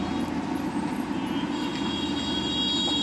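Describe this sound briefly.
Steady street traffic noise.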